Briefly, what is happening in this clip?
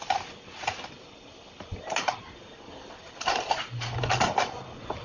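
Irregular clicks, knocks and scrapes of hands working at a table: twisting wire ends together, shifting a hollow plastic star-shaped lamp and setting down tools.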